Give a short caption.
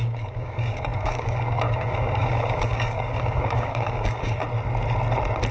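Steady low rumble of a bicycle ride picked up through a handlebar-mounted GoPro Hero 4, the tyres running over wet brick pavers and concrete, with many small clicks and knocks from the bike and the mount.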